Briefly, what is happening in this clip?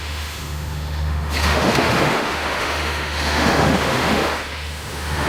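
Small waves breaking and washing up a sandy beach.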